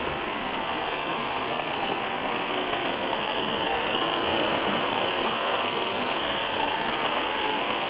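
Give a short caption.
Märklin HO model trains running on the track: the steady rolling rush of wheels and motors, with no pauses.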